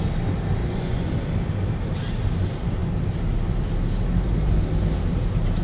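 Steady low rumble of a car's engine and tyres heard from inside the cabin while driving slowly through city traffic.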